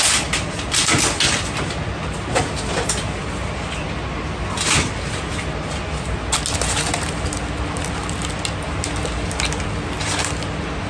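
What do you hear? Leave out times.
Kitchen handling sounds over a steady low hum.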